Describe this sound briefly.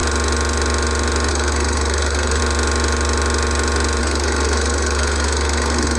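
Steady mechanical whir and hum of a film projector running, typical of a silent 16mm cine film transferred with the projector's own noise as its only sound.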